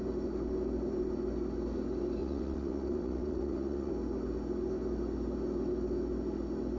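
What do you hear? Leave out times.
Steady low hum and rumble of room noise.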